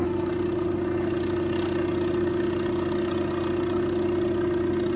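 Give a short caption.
Steady engine drone of a vessel in the harbour.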